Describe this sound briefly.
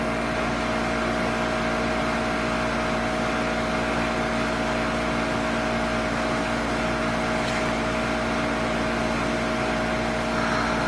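Steady loud hiss with a constant hum, the background noise of an amplified room recording.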